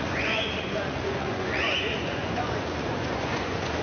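Indoor swimming-pool race ambience: a steady wash of splashing from freestyle swimmers and spectator noise, with two short high-pitched calls about a second and a half apart.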